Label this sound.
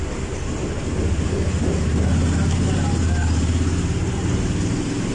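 vehicle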